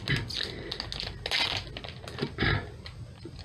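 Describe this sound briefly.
Foil-wrapped Pokémon booster pack crinkling and tearing as a stubborn wrapper is worked open by hand.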